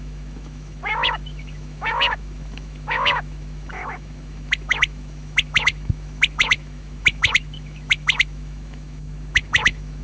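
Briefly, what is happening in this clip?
Quail (batair) calls from a decoy recording used to lure quail. Very short, sharp notes alternate with longer notes in irregular bunches, over a steady low hum.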